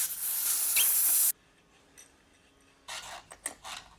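Air hissing out of a motorcycle tire through the valve stem with the valve core removed, deflating the tire. The hiss grows louder for its last half second and cuts off suddenly about a second in. Near the end come a few short knocks as a clamp-style bead breaker is set on the tire.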